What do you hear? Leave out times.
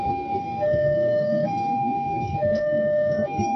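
Railway level-crossing alarm sounding its two-tone ding-dong, alternating a higher and a lower note in a steady cycle, over the low rumble of a passing train.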